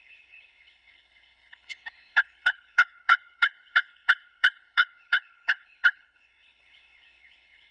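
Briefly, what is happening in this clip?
Bird calls in the woods at dawn, with wild turkeys gobbling.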